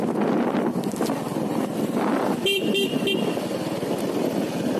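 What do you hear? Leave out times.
Motorcycle engine running steadily with wind rush, heard from on the moving bike.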